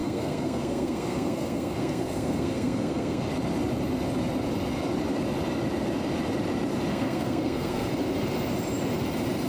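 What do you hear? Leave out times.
Container freight train wagons rolling past close by: a steady loud rumble of wheels on rail with clickety-clack over the joints.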